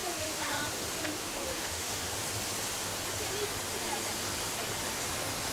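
Steady rushing of an indoor waterfall, with faint voices of people talking in the background.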